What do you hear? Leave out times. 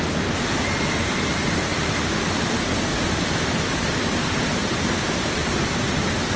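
A forest waterfall and the shallow, rocky stream below it, running as a steady, even rush of water without a break.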